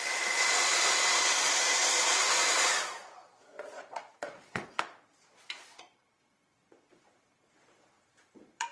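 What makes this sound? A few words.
hair dryer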